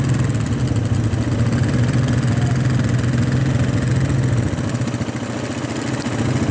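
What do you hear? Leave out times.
Off-road vehicle engines (a quad ATV and a side-by-side UTV) running steadily at low trail speed, with a deep, even hum.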